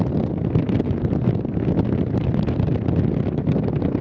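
Wind buffeting the camera microphone: a steady, loud low noise with small crackles throughout.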